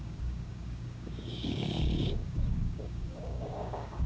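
A sleeping puppy snoring softly, with one clear snore about two seconds in followed by a few quieter breaths.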